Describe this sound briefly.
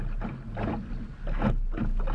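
Optimist dinghy sailing through chop: water splashing and slapping against the hull in frequent sudden hits over a steady low rush of wind on the microphone.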